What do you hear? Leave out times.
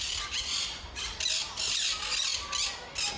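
Monk parakeets squawking.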